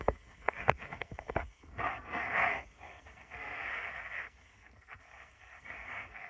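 Close handling noise on a phone's microphone: a quick run of clicks and knocks, then two longer rustles as a hand or arm brushes against the phone.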